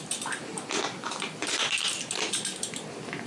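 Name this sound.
measuring spoon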